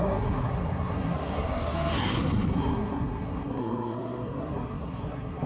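Morgan 3 Wheeler's V-twin engine running as the car is driven at speed, its note falling about two seconds in and then settling.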